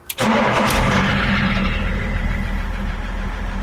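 BMW X5 E53 3.0d's straight-six turbodiesel starting from the key: a click, a brief crank, then the engine catches about a second in. It is loudest as it fires, then settles into a steady idle.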